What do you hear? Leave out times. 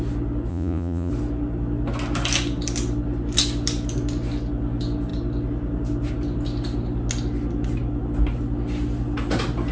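Scattered light clinks, taps and rustles of utensils and containers being handled at a kitchen counter over a glass mixing bowl, above a steady low hum.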